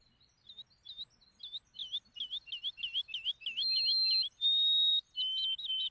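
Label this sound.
songbird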